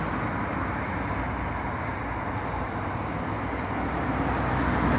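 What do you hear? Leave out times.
Road traffic.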